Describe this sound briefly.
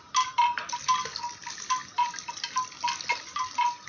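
A solution of EM4 bioactivator and sugar water being poured from a plastic bowl into a tub of blended fruit mash, splashing and trickling in an uneven patter.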